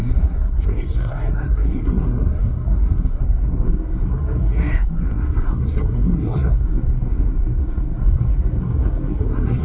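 Steady low rumble of road and engine noise inside a moving car's cabin, with brief bits of a man's voice over it.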